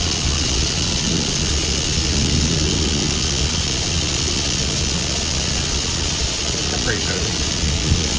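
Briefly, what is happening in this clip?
Steady outdoor background hiss with a faint low murmur, at an even level and with no distinct animal call.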